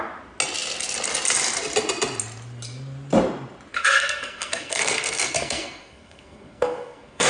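Ice cubes rattling and clinking into a glass in two longer scoops, with several sharp knocks of glassware on the bar top.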